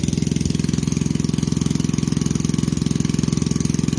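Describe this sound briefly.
Small engine of a mud pump running steadily, with an even, rapid beat, while it pumps the pond down.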